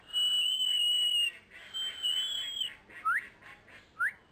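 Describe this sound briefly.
Pet myna whistling.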